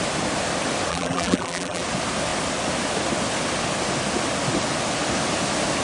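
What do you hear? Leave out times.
Flash-flood water in a creek rushing and churning in a steady, loud torrent.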